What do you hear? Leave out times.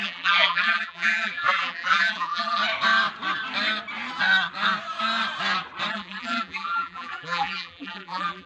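A flock of domestic geese honking nonstop, many harsh calls overlapping with no pause.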